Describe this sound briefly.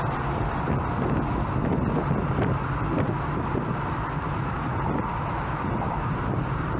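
Steady road and wind noise from a car cruising on a motorway, heard from inside the car.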